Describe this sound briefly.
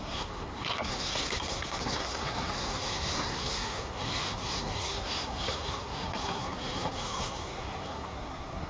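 Carbon fishing pole sections rubbing and sliding through the angler's hands and against his clothing as the pole is pushed out. A few light clicks come first.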